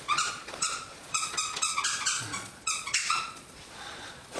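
Rubber squeaker in a dog toy squeaking over and over in quick clusters as puppies chew and tug at it, each squeak a short, high, steady-pitched squeal.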